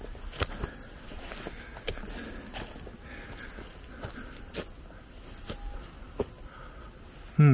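Night insects chirring steadily on one high note, with footsteps crackling on leaf litter and twigs. About seven and a half seconds in, a man gives a short, loud grunt that falls in pitch.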